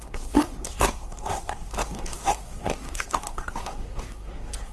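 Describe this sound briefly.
Close-miked biting and chewing of frozen jelly: dense, crackly crunching bites one after another.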